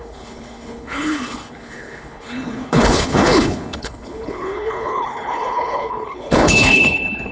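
Two pistol shots about three and a half seconds apart, each with a long echoing tail, the second followed by a brief high ringing tone. Short, heavy breaths from a man come before the first shot.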